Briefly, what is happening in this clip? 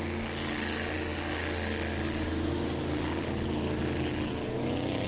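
Full-size Ford Bronco mega mud truck's engine revving hard under load as it churns through deep swamp mud, its pitch rising and falling again and again.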